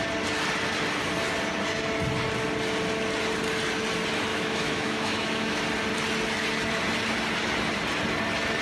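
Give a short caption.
Automatic horizontal hydraulic baler line running: the baler's hydraulic power unit and its inclined feed conveyor make a steady machine drone with several held whining tones over a continuous rush of noise.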